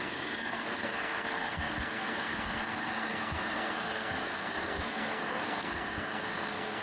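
Steady, loud rushing noise, with a few soft knocks of a knife blade on a wooden cutting board as seared steak is sliced.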